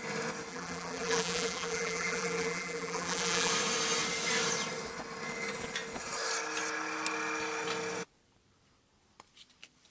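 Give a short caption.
Band saw running and cutting a small block, a steady whir with the rasp of the blade in the material.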